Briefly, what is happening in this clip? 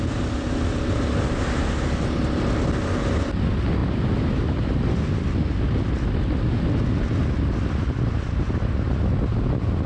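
Heavy wind buffeting the camera microphone on a Kawasaki KLR 650 riding at road speed, with a steady drone from the motorcycle underneath.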